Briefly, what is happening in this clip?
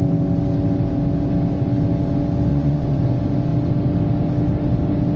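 Cabin sound of a VW Golf 8 GTI Clubsport's 300 hp turbocharged 2.0-litre four-cylinder at steady speed on the motorway, with a constant engine drone over heavy road and tyre rumble.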